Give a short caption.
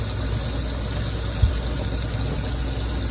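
Chicken deep-frying in a skillet of hot oil: a steady sizzle, with a few sharp clicks and knocks now and then.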